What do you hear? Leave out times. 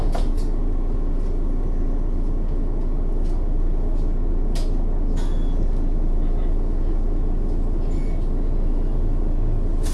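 Mercedes-Benz O 530 Citaro city bus in service, heard from on board: engine and drivetrain running.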